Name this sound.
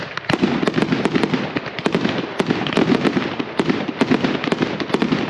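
firework cake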